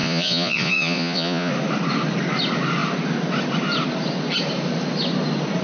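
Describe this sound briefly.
Grackles calling at a feeding flock: a busy, continuous run of short chips, squeaky notes and brief whistled glides.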